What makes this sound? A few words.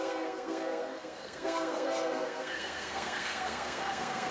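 train horn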